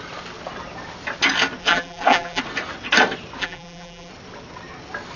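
About six sharp clicks and knocks over two seconds, from tools and parts being handled and set down, the loudest two close together in the middle.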